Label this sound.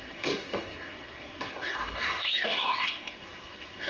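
budgerigar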